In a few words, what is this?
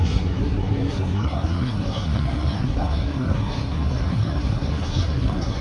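songbird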